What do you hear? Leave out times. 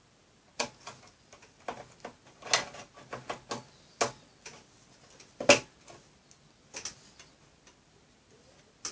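Irregular clicks, taps and rustles of cables and plastic connectors being handled inside an HP ProLiant Gen8 MicroServer's sheet-metal chassis, with a few sharper knocks against the metal.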